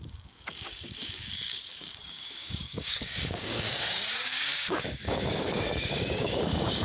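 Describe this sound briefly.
Zipline trolley pulleys running down a steel cable: a whine that rises in pitch as the rider picks up speed, under loud wind rushing over the microphone.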